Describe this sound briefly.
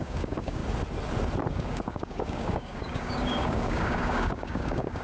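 Strong, gusty wind from a severe thunderstorm buffeting the microphone: an uneven rumble with repeated sudden gusts.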